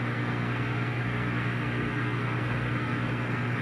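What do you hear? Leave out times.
Running aquarium equipment: a steady electric hum over an even hiss.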